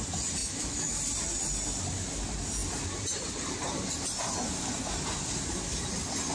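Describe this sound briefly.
Railroad cars rolling past on the mainline: a steady rumble of steel wheels on rail with scattered sharp clicks.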